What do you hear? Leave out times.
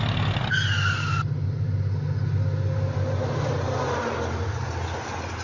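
Tractor engine running steadily at a low, even hum.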